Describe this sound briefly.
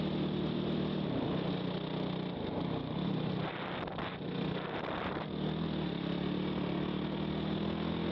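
Freshly rebuilt Kawasaki KFX450R quad's 449 cc single-cylinder four-stroke engine running under way at a fairly steady throttle, its note holding mostly even.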